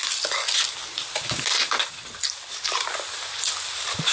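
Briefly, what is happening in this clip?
Paper and foil wrapper of a Gugu Cone ice-cream cone crinkling and tearing as it is handled and peeled, in irregular crackly bursts.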